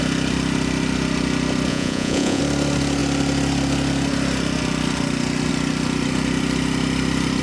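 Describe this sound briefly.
Steady mechanical hum of a motor running in the background.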